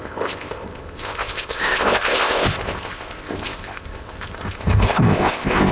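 Water splashing and sloshing beside a small boat's hull as a hooked tuna is worked toward a landing net, with a louder flurry of splashing about four and a half seconds in.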